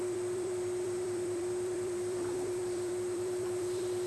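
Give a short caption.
A steady, unchanging hum on one tone.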